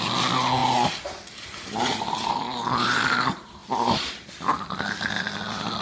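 Small dog growling in a string of low rumbles, some long and some short, with brief pauses between them. It is a warning growl, guarding its bone from a reaching hand.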